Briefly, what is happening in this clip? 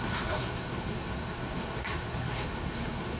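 Plastic Mega Bloks building bricks clicking and tapping as they are handled and fitted together.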